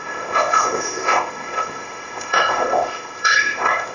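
Steel ladle stirring chicken curry gravy in a pot, knocking and scraping against the pot's side in irregular clinks. The loudest is a ringing metallic clink about three seconds in.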